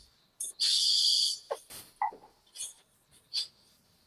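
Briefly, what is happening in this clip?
Short bursts of high hiss.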